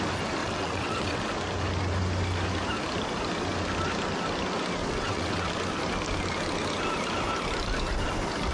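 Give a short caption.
Wind blowing across the microphone.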